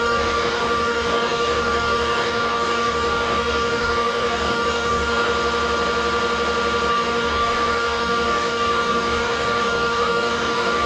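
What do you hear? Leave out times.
Wood lathe running at a steady speed: a constant motor hum with a few steady whining tones over an even hiss.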